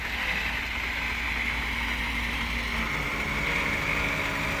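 Diesel tractor engines running steadily while chained up to tow a loaded trailer bogged down in soft sand.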